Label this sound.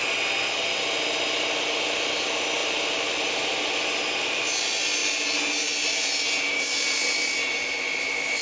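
chop saw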